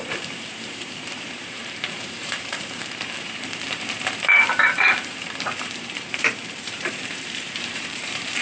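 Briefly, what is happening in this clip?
Sliced onions and green chillies frying in hot oil in a wok, with a steady sizzle.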